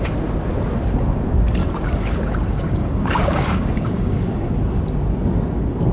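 Shallow seawater sloshing among rocks as a wet cast net is hauled out through it, with a brief splash a little over three seconds in.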